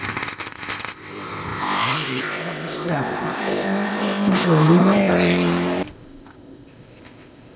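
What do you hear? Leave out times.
Four-wheel-drive rally cars driving hard on a dirt stage, one after another. Their engines rev up and fall back again and again through the gear changes.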